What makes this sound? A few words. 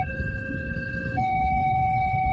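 level crossing alarm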